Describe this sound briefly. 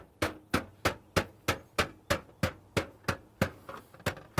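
Flat face of a ball peen hammer striking the edge of a thin copper sheet lying flat on a wooden workbench, bending the rim over.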